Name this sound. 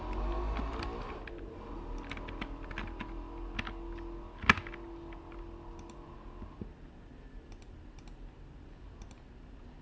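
computer keyboard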